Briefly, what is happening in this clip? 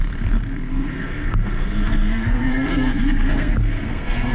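KTM SX150 two-stroke motocross engine racing, its revs rising and falling again and again, over a steady low rumble.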